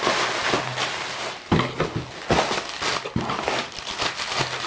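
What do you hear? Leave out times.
Plastic packaging and bubble wrap crinkling and rustling as it is handled.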